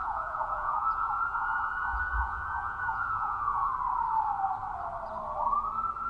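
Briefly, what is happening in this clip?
Police siren wailing.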